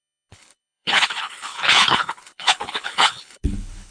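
Soft rustles of paper book pages being leafed through, mixed with breathing close to the microphone, in irregular bursts after about a second of silence, with a low bump near the end.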